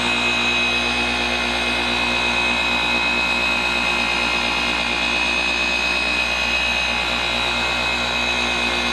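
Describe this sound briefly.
Flex XFE 7-15 150 orbital polisher running steadily with its foam pad pressed onto a car's painted panel, a constant motor drone with a high whine on top.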